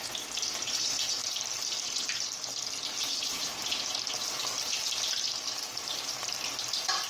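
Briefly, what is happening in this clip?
Coated chicken pieces deep-frying in hot ghee, a steady bubbling sizzle.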